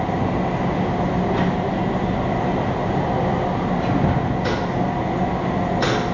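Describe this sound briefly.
Steady mechanical drone of tire-shop machinery, with a few short knocks and clicks as a large truck tire is handled on a tire changer.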